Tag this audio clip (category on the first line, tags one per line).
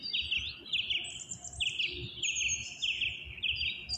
Soundscapes > Nature
Austria
Birds
Carinthia
Environment
Forest
Nature